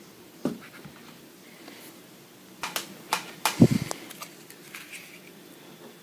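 Handling noise as a metal laser module is set down into its presentation box: a few small clicks, then a cluster of knocks with the firmest, a dull thud, about four seconds in.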